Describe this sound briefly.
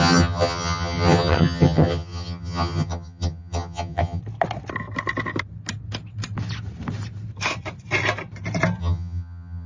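Hand tools and loose metal parts of a rusty motorcycle clinking and knocking during disassembly, in scattered irregular strikes, with two longer stretches of rasping noise.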